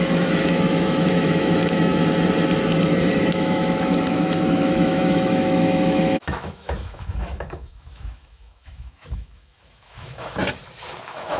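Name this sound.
forge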